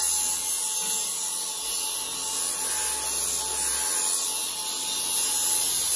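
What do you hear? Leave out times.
Angle grinder with a flat disc grinding the steel rails of a chainsaw guide bar to dress them square.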